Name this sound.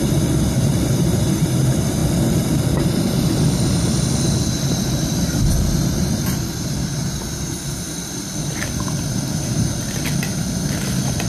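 boiling water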